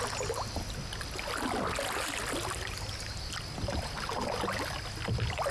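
Kayak paddling: a double-bladed paddle dipping into and pulling through the water on alternate sides, with a splash and drip every couple of seconds.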